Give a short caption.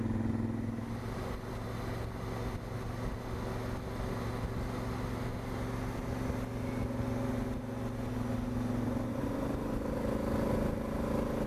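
Honda Africa Twin parallel-twin motorcycle engine running on the road.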